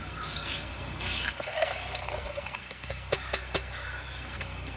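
Metal camp cookware being handled: soft rustling about half a second in and again around a second and a half, then three sharp metal clinks a little over three seconds in as the nesting pot and mug are separated.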